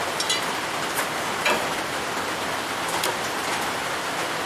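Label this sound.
background noise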